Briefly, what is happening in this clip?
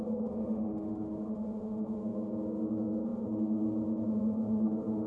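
Large hanging gongs played in a sound bath, giving a continuous wash of overlapping low, sustained tones.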